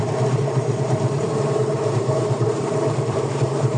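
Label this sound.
feed grinder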